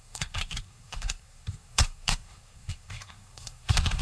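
Typing on a computer keyboard: about a dozen separate key clicks at an uneven pace, with short pauses between them.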